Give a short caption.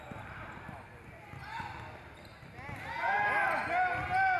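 Basketball play on a hardwood gym floor: sneakers squeaking in short clusters as players run and cut, over a basketball being dribbled.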